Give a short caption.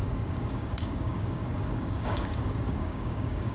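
Scattered sharp little clicks and taps, irregularly spaced, of a repair tool working the opened iPhone X as its flex cable connectors are disconnected one by one, over a steady low hum.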